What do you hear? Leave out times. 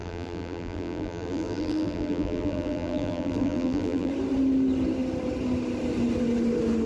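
Transperth A-series electric multiple-unit train pulling into the platform and slowing, its traction motors whining in a slowly falling pitch that grows louder as it draws near.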